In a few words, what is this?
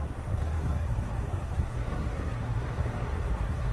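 cooling fan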